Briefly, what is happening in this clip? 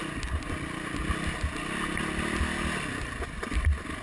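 Dirt bike engine revving up and down as the bike is ridden over rough trail, with scattered knocks and clatter from bumps.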